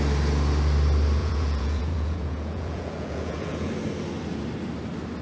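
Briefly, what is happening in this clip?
Road traffic passing close by.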